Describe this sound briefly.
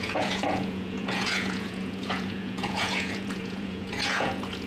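A spoon scraping and clinking irregularly against a black chatti as chicken pieces in thick masala are stirred and turned, with a steady low hum underneath.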